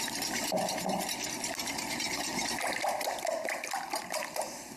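Half-and-half cream poured into a glass bowl of eggs, then a wire whisk beating the mixture, clicking rapidly against the glass, easing off near the end.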